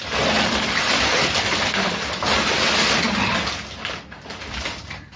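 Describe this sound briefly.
Thick brown paper courier bag being ripped and crumpled open by hand, a stiff crackling rustle.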